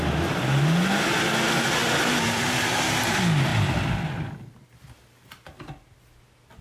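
A high-powered countertop blender runs, blending a thick smoothie of frozen berries and fruit. The motor's pitch rises about a second in, holds, then falls, and the blender stops about four and a half seconds in. A few faint clicks follow.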